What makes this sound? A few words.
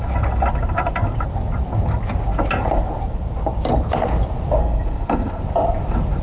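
ratchet wrench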